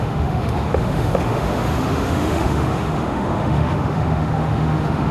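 Steady low rumble of city street traffic, with a few faint ticks.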